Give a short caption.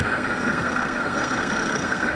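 Bernardo Profi 400 V benchtop metal lathe running.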